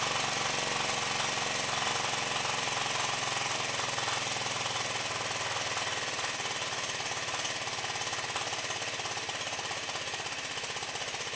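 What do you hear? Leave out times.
3D-printed compressed air engine running fast and steady on air from a plastic bottle pumped to 60 psi, a dense mechanical chatter of its valve and exhaust.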